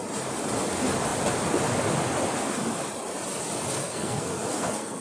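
Sea surf: a wave breaking and washing in, a rushing hiss that swells over about a second and fades away near the end.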